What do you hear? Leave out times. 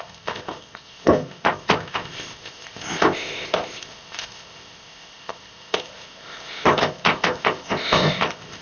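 Irregular clicks, scrapes and light knocks as the outer sheath of SY cable is cut and worked off its steel braid with an electrician's knife over a wooden bench.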